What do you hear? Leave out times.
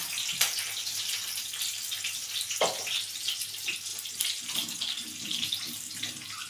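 Light clicks and clatter of kitchen utensils.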